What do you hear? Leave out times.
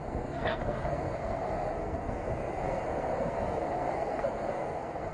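Subaru Forester driving through shallow flood water: its engine and the water surging around it make a steady noise that fades slightly as it moves away, with wind on the microphone.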